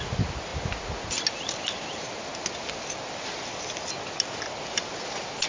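Light scattered clicks and taps of split wood sticks against a homemade tin-can wood stove as it is loaded with kindling. Near the end comes one sharp click as a disposable lighter is struck to light it.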